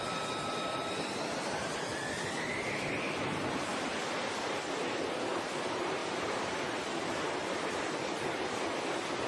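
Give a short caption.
F-35C's single turbofan jet engine spooling up on the carrier catapult.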